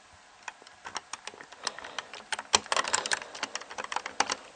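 Small plastic clicks and taps, with some handling rustle, as fingers fit the folding roof panels of a 1:18 scale diecast model convertible into place. The clicks are sparse at first and come thicker from about two and a half seconds in.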